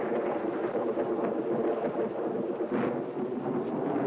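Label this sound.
rumble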